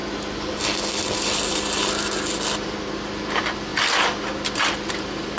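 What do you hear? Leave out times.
Stick (arc) welding on a steel exhaust pipe.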